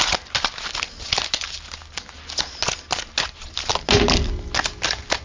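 Tarot deck being shuffled by hand: a run of quick card flicks and rustles, with one louder low thump about four seconds in.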